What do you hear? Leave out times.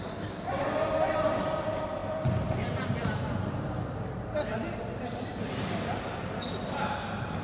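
A basketball bouncing on a hard indoor court, mixed with players' voices calling out, echoing in a large gym hall.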